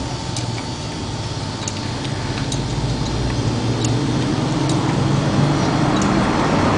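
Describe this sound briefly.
Motorized cutaway Honda single-cylinder motorcycle engine model turning over slowly.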